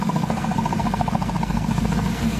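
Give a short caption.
Eggs and chopped green onion frying in oil on a large flat iron griddle, sizzling steadily.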